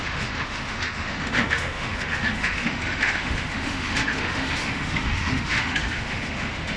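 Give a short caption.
Tractor-drawn potato harvester working: its conveyor chains and the potatoes on them rattling steadily with many small knocks, over the tractor's engine running.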